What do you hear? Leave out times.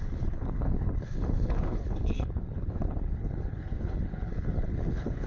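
A vehicle running steadily along a road, with engine and road noise and wind buffeting the microphone.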